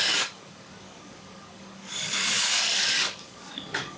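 A utility knife blade drawn through a foam dish sponge, cutting it into strips: two scratchy cutting strokes, the first ending about half a second in and the second lasting about a second from around two seconds in.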